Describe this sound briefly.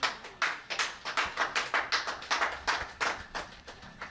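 A small group of people clapping by hand.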